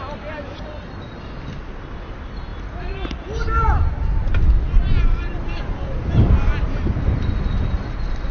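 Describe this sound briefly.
Football pitch ambience: players' distant shouts and calls.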